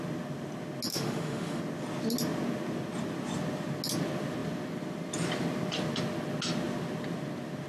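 Several faint, sharp computer mouse clicks at irregular intervals over a low steady hiss.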